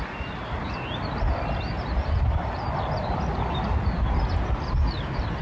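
Pasture ambience: many small birds chirping in the background, over irregular low rumbles and thumps of wind buffeting the microphone.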